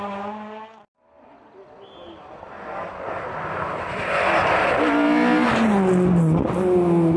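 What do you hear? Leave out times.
Rally car engines at full throttle: one car's engine pulls away and fades.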